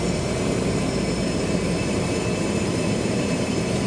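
Cessna 208B Grand Caravan's Pratt & Whitney PT6A turboprop engine and propeller running steadily at taxi power, heard from inside the cabin. A high turbine whine sits over the steady drone.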